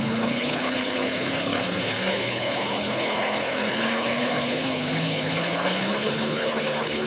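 Supercharged engine of a super modified 4x4 pulling truck running hard under load while dragging the sled. Its pitch wavers, climbs and arcs back down in the second half, then drops off sharply near the end.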